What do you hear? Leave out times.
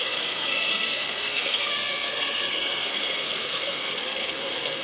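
A trolling boat's motor and propeller heard underwater: a steady whine of several held tones over a faint hiss.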